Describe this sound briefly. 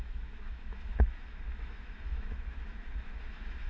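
Wind rumbling on the microphone of a bike-mounted camera at riding speed, broken now and then by sharp knocks and rattles as a mountain bike jolts over bumps in the dirt trail.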